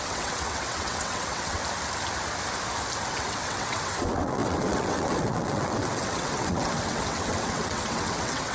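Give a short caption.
Heavy rain falling steadily.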